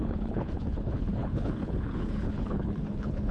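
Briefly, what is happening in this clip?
Alpine coaster sled running down its steel rail track: wind rushing over the microphone over a steady rumble of the wheels on the rails, with frequent sharp clicks and rattles.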